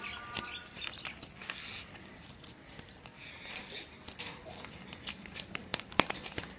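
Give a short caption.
Ring-necked parakeets flapping their wings and scrabbling at a feeding dish and cage wire, making many quick clicks and taps.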